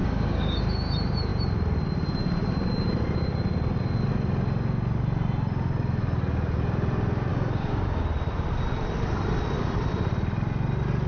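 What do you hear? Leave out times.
Steady road and traffic noise heard from a moving vehicle: a continuous low rumble of engine, tyres and passing traffic.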